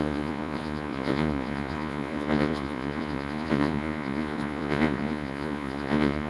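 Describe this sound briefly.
A JR Hokkaido local diesel railcar running at speed, heard from inside the passenger cabin: a steady rumble of wheels and engine with irregular clacks as the wheels pass over rail joints.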